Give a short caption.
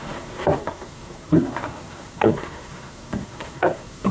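Slow footsteps on the treads of a wooden staircase.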